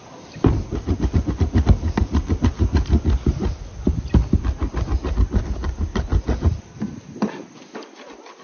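Knife chopping rapidly on a cutting board, several heavy strokes a second, starting about half a second in and stopping about six and a half seconds in.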